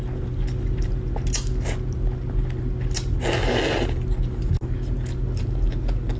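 Slurping and chewing cold wheat noodles, with one longer, louder slurp about three and a half seconds in and small wet chewing clicks around it.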